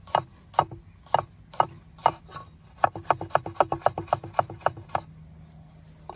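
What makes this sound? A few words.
knife chopping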